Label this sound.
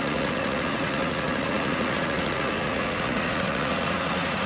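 snowblower engine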